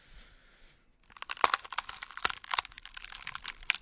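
A rapid, irregular run of crackling and crinkling clicks, starting about a second in after a faint hiss.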